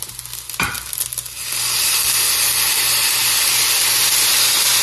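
A sharp click about a second in, then fried rice in a hot frying pan starts to sizzle as dark soy sauce goes onto it, the sizzle rising quickly and holding steady.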